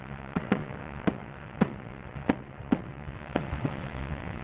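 Fireworks bursting overhead: about nine sharp bangs at irregular intervals of roughly half a second, over a continuous background hiss.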